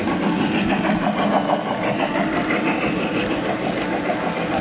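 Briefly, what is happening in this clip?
Model steam locomotive and its passenger cars running past on the rails.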